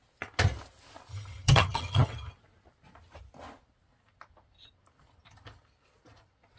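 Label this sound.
knocking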